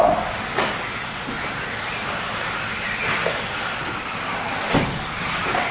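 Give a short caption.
A field of 1/10-scale 2WD electric buggies with 17.5-turn brushless motors racing on an indoor dirt track: a steady mix of motor whine and tyre noise that rises and falls with throttle.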